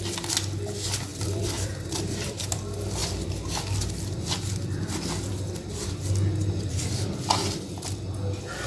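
A hand squishing and rubbing spice masala into raw fish steaks in a pan, with irregular wet squelches and clicks. A steady low hum runs underneath.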